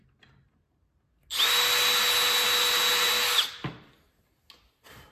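Cordless drill run at a steady full speed for about two seconds, drilling a screw hole into the wooden side of a drawer. It stops abruptly with a brief drop in pitch, and a single knock follows.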